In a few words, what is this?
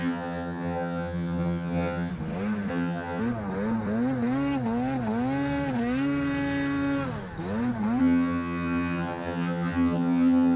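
snowmobile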